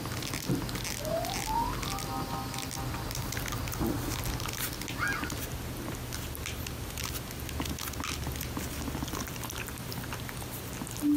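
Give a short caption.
Miniature dachshund gnawing a knotted rawhide chew: faint, irregular clicks and crunches of teeth on the hide.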